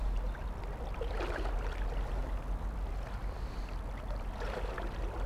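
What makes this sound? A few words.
river water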